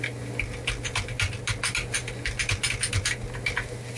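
Computer keyboard keys tapped in a quick, uneven run of faint clicks, several a second, over a low steady hum.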